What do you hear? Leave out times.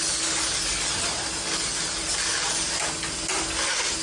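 Irregular metallic clinks and knocks, some several in quick succession, over a steady hum and a background hiss.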